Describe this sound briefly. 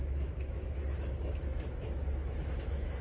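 Diesel switcher locomotive Coopersville and Marne 7014 passing close by with one empty centerbeam lumber car. Its engine runs with a heavy low rumble while the wheels click over the rail joints.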